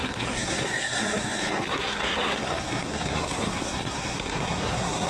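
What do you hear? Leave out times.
A 200cc Honda rental kart's single-cylinder four-stroke engine running hard on track, heard from on board.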